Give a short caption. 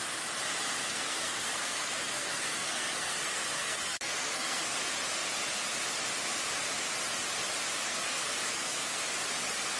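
Waterfall cascading down a steep rock face: a steady, even rush of falling water.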